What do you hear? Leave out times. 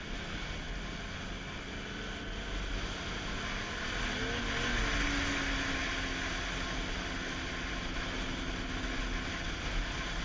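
Snowmobile engine running steadily while riding, with wind buffeting the microphone.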